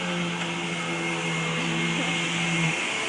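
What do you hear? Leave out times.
Vacuum cleaner motor running with a steady whine and rushing air.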